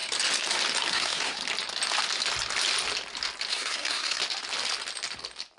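Dozens of plastic and glass foundation bottles and tubes tipped out of a wire basket onto a shag rug, clattering against each other in a dense run of knocks for about five and a half seconds before stopping.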